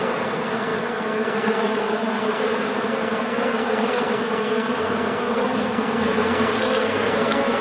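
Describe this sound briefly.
Many bees in a beehive buzzing together in a steady, dense hum, with a faint click now and then.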